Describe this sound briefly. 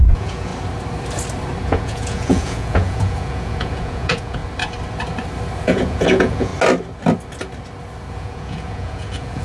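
Hands working at a switch panel, rubbing and pressing labels onto it, with scattered small clicks and taps.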